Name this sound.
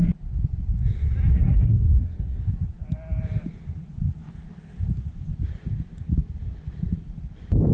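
sheep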